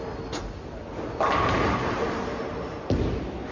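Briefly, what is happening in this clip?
Bowling alley noise.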